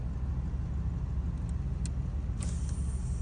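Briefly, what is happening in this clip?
1985 Oldsmobile Delta 88 engine idling steadily just after a cold start, heard from inside the cabin. It sits at a high idle on the choke and bucks a little.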